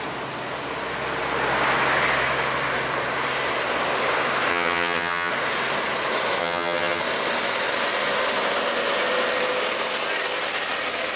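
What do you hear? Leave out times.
Highway traffic of heavy diesel trucks and motorcycles passing close by: engines running and tyres on the road, a continuous vehicle noise that swells as each truck goes past.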